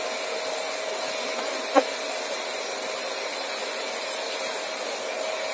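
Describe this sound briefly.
A bee vacuum's motor running steadily: an even whir of rushing air with a faint steady hum.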